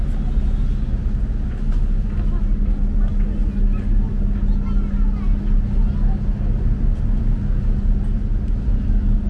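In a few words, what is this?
ferry engine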